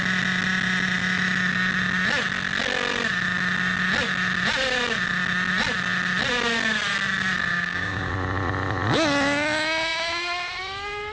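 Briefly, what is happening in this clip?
Nitro RC buggy engine.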